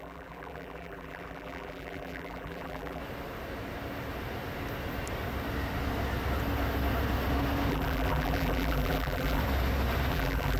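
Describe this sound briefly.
Amtrak passenger train led by two GE P42DC Genesis diesel locomotives approaching and passing.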